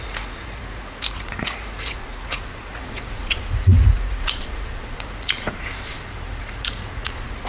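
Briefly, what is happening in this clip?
A person chewing and biting tteokbokki (Korean rice cakes) and other food close to the microphone, with many short crisp clicks and crunches.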